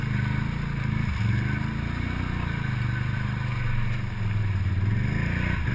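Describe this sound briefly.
ATV engine running under load through deep mud and water, its revs rising and falling.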